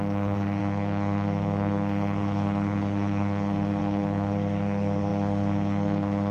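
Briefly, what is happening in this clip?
Camera drone's motors and propellers hovering with a loud, steady hum of several tones.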